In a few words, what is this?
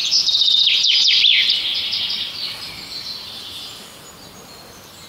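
bird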